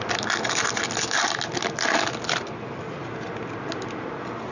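Foil wrapper of a 2012 Bowman baseball card pack crinkling and tearing as it is ripped open: a run of rustles lasting about two seconds, loudest near the end.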